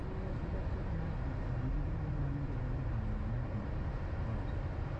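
Steady low engine and road rumble of a vehicle heard from inside its cabin, with no sudden events.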